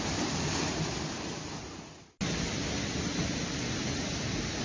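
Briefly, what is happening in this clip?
Waterfall pouring into a rock pool: a steady, loud rush of falling and splashing water.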